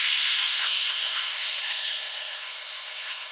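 A steady hiss that fades gradually, with a faint steady hum coming in about half a second in and a few faint ticks.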